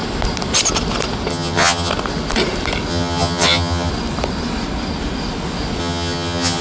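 Phone handling noise: a string of sharp clicks and scrapes over the first four seconds as the phone is moved and set in place, then steady outdoor background hiss with a faint, high insect drone.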